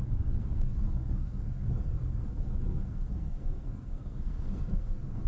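Steady low rumble of a car being driven slowly, engine and road noise heard from inside the cabin.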